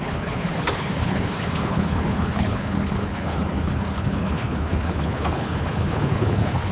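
A low, steady motor drone from a passing boat's engine, over a bed of wind and surf noise, with a few faint clicks.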